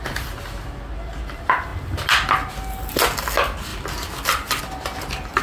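Hot Wheels blister pack being opened by hand: a series of sharp crackles and pops from the plastic blister and cardboard backing, about half a dozen spread over several seconds.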